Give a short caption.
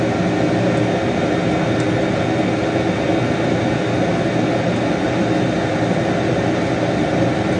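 A fan-driven machine running with a steady whirring hum, with a few constant tones in it and no change in level.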